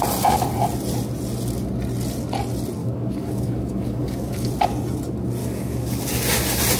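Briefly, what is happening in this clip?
Light handling sounds: a few small clinks and stretches of hissy rustling over a steady low hum.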